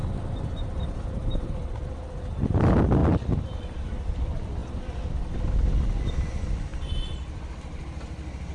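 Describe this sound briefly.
Motorcycle riding along a road: wind buffeting the microphone in gusts over the engine and road rumble.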